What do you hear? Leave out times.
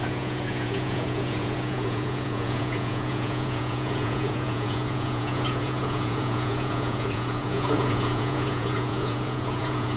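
Reef aquarium's circulation running: a steady low pump hum under a continuous wash of moving, splashing water.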